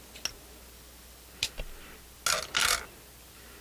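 Handling noises of leather cording being wrapped around a glass jar: a sharp click, then two short scraping rustles close together about a second later.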